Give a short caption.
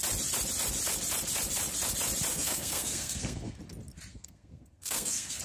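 Czech UK vz. 59 belt-fed machine gun, converted to semi-automatic, firing 7.62x54mm rounds shot after shot in quick succession.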